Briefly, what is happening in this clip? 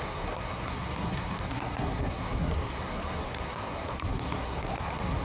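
Tropical storm rain coming down steadily.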